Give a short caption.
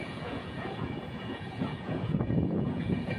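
Express passenger train coach running on the track, heard from its open doorway: a steady rumble and clatter of wheels over the rails, with a faint high squeal from the wheels.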